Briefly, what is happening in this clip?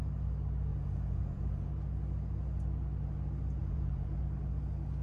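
MAN TGX 18.510 truck's six-cylinder diesel engine running with a steady low hum.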